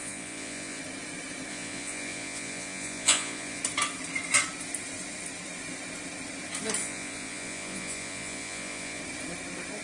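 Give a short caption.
Hands kneading crumbled chhana (fresh cottage cheese) with spices in a pan, with many small clicks and clinks against the pan.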